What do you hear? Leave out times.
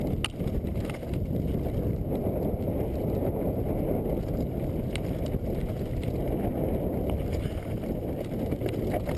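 Wind buffeting a GoPro's microphone and mountain-bike tyres rolling fast over a dirt downhill trail, a steady low rushing with a few sharp clicks from the bike.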